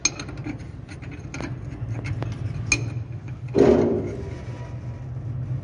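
A metal box-end wrench clicks and scrapes on a nut at the top of a truck's air-suspension bag, in scattered light clinks, with a louder knock about three and a half seconds in. A steady low hum runs behind.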